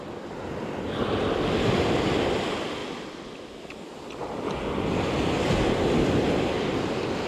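Ocean waves washing up on a sandy beach, surging twice and easing off in between.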